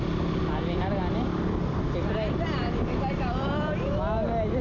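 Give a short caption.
KTM RC sport bike's single-cylinder engine under way.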